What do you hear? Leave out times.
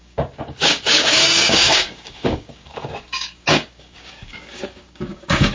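Cordless drill-driver run in short bursts, fastening bolts and nuts that hold an aluminium rail to the board.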